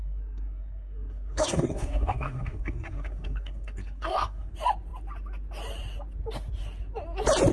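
A Pomeranian sneezing several times in short, sharp bursts, the loudest about one and a half seconds in and near the end.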